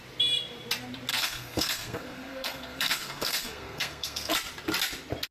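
A dozen or so sharp metallic clicks and clacks, irregularly spaced, from working the mechanism of a Stallion Pro PX-701 AS 12-bore pump-action shotgun loaded with dummy cartridges. The sound cuts off abruptly shortly before the end.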